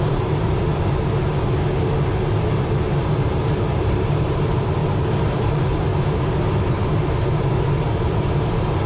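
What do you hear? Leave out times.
Steady drone of a Cessna P210 Silver Eagle's Rolls-Royce turboprop engine and propeller, heard inside the cockpit with the aircraft on the ground, with a few steady tones running through it.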